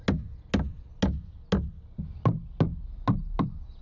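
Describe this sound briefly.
Claw hammer driving nails into 2x4 wooden framing.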